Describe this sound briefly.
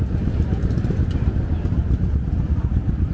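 A group of motorcycle engines running, a steady low rumble, with faint voices of people around.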